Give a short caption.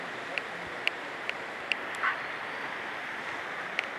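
Steady rushing forest ambience.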